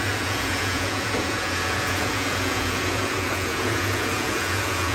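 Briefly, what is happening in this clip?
Two robot vacuums, a Roborock S4 and an iRobot Roomba 655, running steadily with a constant hum as they sweep confetti off a tile floor.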